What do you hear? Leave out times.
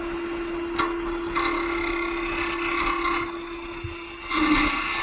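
Wood lathe spinning a small cocobolo duck-call blank.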